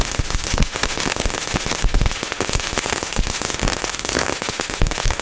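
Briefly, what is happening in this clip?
Three crackling strings (Crackling-Lunden, red paper-wrapped crackling cords) burning together on the ground.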